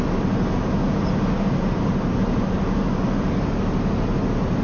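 Steady engine and tyre noise heard from inside the cab of a vehicle being driven along a road, an even low rumble with no breaks.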